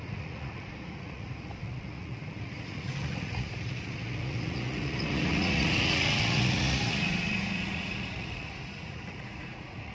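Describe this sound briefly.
Road traffic noise from inside a moving car.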